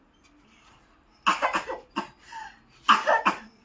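A person coughing in two short fits about a second and a half apart, each fit a few quick coughs.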